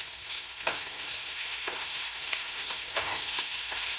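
Onions, tomato and ground turmeric and chili sizzling in hot oil in a ceramic-coated frying pan, stirred with a silicone spatula that scrapes the pan a few times.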